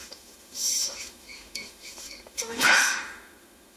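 Hands handling a lump of slime on a tabletop: a soft rustle about a second in, then one sharp knock near three seconds in, the loudest sound.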